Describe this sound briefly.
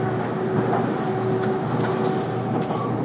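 Inside the passenger cabin of a JR Central 373 series electric train running at speed: the steady rumble of wheels on rail, with a steady hum running through it and a few faint ticks.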